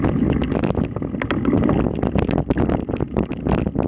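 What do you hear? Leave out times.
Wind buffeting the microphone over a constant clatter of small knocks and rattles, the sound of a camera riding along on a mountain bike over rough trail.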